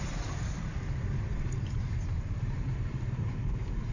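Steady low rumble of a car driving through city traffic, heard from inside the cabin.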